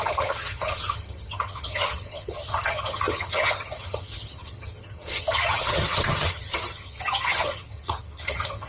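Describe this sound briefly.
A spatula stirring a thin, hot, milky liquid in a slow-cooker pot.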